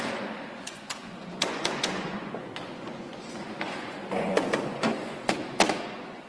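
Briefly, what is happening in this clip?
Scattered knocks, taps and thuds in a large church, from people shifting in wooden pews.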